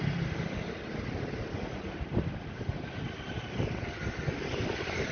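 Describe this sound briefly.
Busy city street traffic: cars, motor scooters and a bus running past over a steady street hum.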